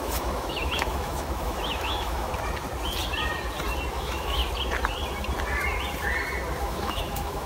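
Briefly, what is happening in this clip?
Footsteps of people walking a woodland trail through brush, with birds chirping throughout.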